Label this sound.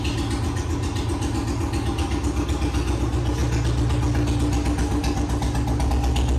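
motorcycle engine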